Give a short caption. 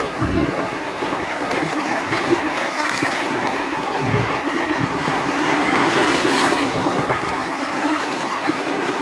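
Shallow river rapids rushing and splashing around an inner tube, the water noise slowly getting louder as the tube drifts into rougher whitewater.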